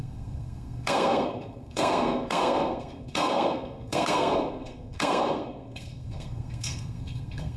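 .22 Walther GSP target pistols firing about seven shots in quick succession, two of them nearly together, each shot trailing off in a long echo. A few fainter ticks follow near the end.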